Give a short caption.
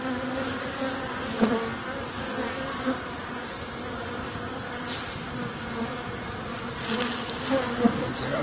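Honeybees buzzing at the hive entrance: a steady hum with brief louder swells as single bees fly close past, several times.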